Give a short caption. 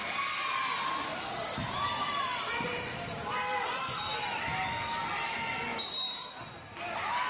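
A basketball being dribbled on a hardwood gym floor, with sneakers squeaking and a crowd talking around it in a large, echoing gym.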